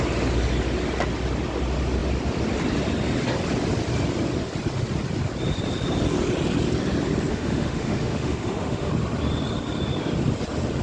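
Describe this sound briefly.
Steady engine, wind and road noise of a scooter riding in traffic on a wet road.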